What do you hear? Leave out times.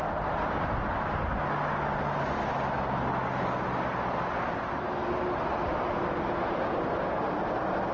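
Steady noise of motorway traffic: tyres and engines of lorries and cars passing at speed.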